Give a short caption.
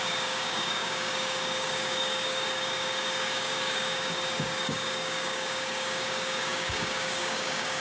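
Hoover canister vacuum cleaner running steadily with a high motor whine as it sucks debris off carpet, with a few brief knocks.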